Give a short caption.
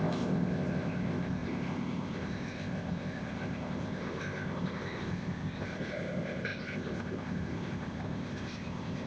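Open freight wagons of a long freight train rolling past at speed.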